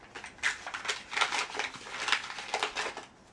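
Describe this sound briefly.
Wrapping paper being torn and crinkled by hand in irregular rustles as a small gift is unwrapped.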